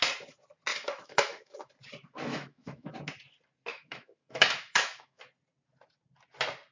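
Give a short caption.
Metal tin box of Upper Deck The Cup hockey cards being handled and opened: irregular clicks, knocks and scrapes of the tin and its lid, in clusters.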